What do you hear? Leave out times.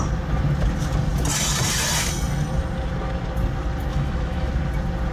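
Diesel-electric freight locomotive running light along a yard track, heard from its front coupler: a steady low engine drone with the wheels rolling on the rails and a few sharp clicks.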